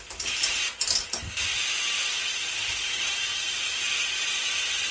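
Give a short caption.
Motor-driven plastic K'NEX ball machine running: gears and lift mechanism clicking and rattling like a ratchet.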